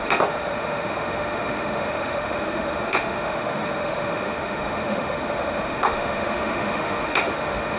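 A steady background hum with a faint steady tone in it, broken by four short sharp clicks at irregular intervals of a few seconds. The first click comes as a quick double.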